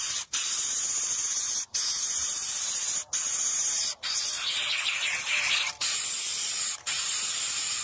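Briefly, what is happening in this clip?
A pin-feathered nestling hissing loudly and steadily, like escaping steam, breaking off briefly between hisses.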